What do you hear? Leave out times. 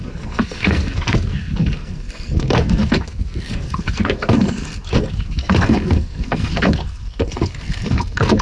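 Water slopping and slapping irregularly against the hull of a small wooden boat on a choppy sea, with low rumbling and knocks throughout.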